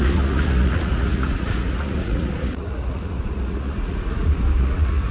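Road traffic passing on a busy street: a steady rumble of vehicles, with wind buffeting the microphone near the end.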